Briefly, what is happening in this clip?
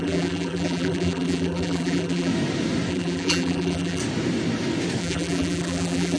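Steady low kitchen hum over stovetop cooking in a wok.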